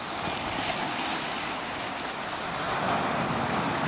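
Surf washing over a rocky, cobbled shore: a steady rushing hiss with faint crackling that grows louder about three seconds in as a wave breaks against the stones.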